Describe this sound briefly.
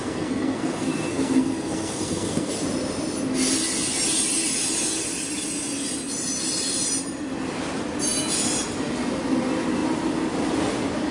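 Autorack freight cars rolling past at speed.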